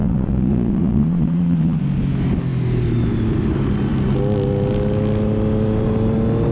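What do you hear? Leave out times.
Sport motorcycle engine heard onboard at track speed. The revs climb in several steps through upshifts and drop away under braking for corners, over steady wind rush.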